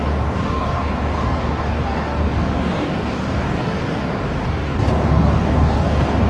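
Steady outdoor rumble and hiss: wind on the microphone over a low, distant engine and traffic drone. About four and a half seconds in it turns slightly louder and hissier.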